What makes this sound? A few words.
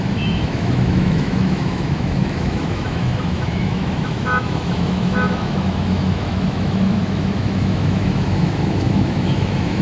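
road traffic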